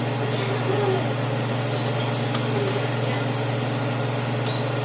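Steady low hum of a running appliance motor, with a few faint clicks as metal tongs lift seafood out of a steaming pot.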